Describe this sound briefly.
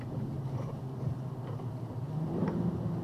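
Box truck engine and road noise heard from inside the cab while driving on a wet road at moderate speed.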